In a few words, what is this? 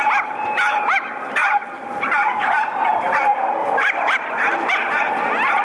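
dog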